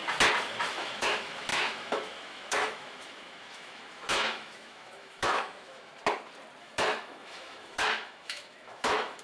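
Heavy cleaver chopping through tuna on a wooden cutting block: about eleven sharp chops at an uneven pace, roughly one a second.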